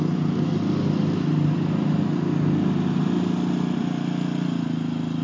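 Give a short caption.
An engine running steadily with a low hum, its pitch stepping down and up a few times.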